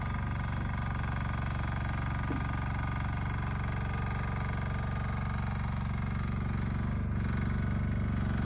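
Koop diesel engine of a Rhinoceros XN 800 tracked mini dumper running steadily while the hydraulic high-tip skip is lowered. The machine then moves off on its tracks, the engine getting a little louder near the end.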